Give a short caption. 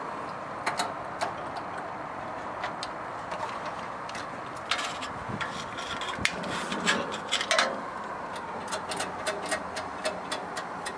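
A gas griddle being lit.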